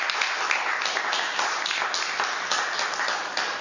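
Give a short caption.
Audience clapping.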